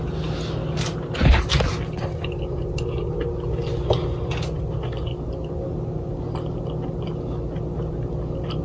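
A person chewing a mouthful of pizza, with small mouth clicks, over a steady low hum. About a second in there is one short, loud thump.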